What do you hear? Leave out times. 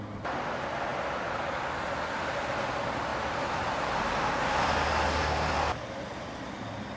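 Street traffic noise.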